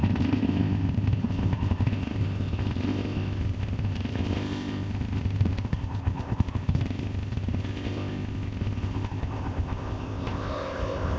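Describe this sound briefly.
Royal Enfield Himalayan's fuel-injected 410 cc single-cylinder engine running, heard close at its stock exhaust silencer.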